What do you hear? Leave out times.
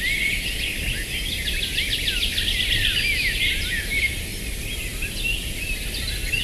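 Chorus of small forest songbirds singing, many overlapping chirps and rapid trills, over a steady hiss.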